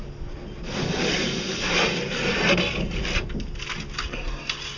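Metal inserts scraping and rattling as they are pulled out of a fiberglass pipe, a rough scraping that dies down about three and a half seconds in.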